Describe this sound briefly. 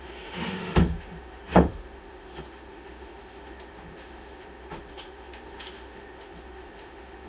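A 3/4-inch plywood subfloor sheet over wooden floor joists scrapes briefly.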